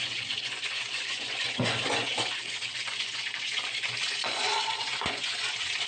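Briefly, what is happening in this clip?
Chicken pieces deep-frying in hot oil in a wok: a steady, loud sizzle with fine crackling.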